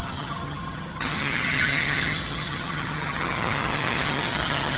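Small kei car engine running hard with a steady drone as the car slides on hard PVC rings fitted over its rear tyres, the rings hissing across the asphalt instead of a tyre squeal. The sound changes abruptly about a second in.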